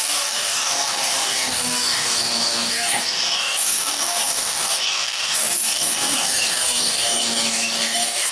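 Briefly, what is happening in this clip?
Angle grinder with a flap disc grinding fresh welds on a sheet-steel body seam.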